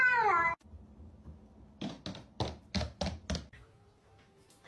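A cat's drawn-out meow that bends in pitch and stops under a second in. After a pause comes a quick run of about six sharp taps or knocks.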